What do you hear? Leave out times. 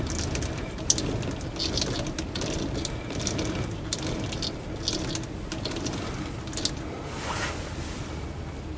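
Chinese mini lathe at work: irregular sharp metallic clicks and ticks over a faint low motor hum.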